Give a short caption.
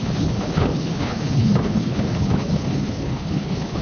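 Steam tank locomotive pulling out with its train.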